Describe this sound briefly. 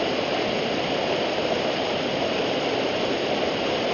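Steady rush of a shallow mountain stream running over rocks and riffles.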